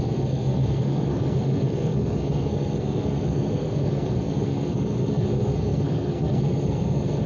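Steady low rumble of a car driving, heard from inside the cabin: engine and tyre noise on the road.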